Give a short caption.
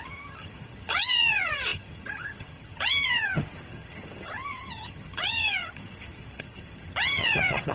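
Young Persian kittens mewing.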